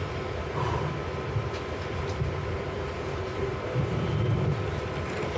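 Low, steady room background noise with a faint steady hum or whine and no distinct events.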